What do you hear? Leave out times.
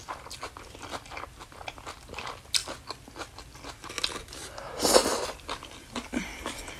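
A person biting into and chewing fried chicken and spicy noodles: many small crunching clicks.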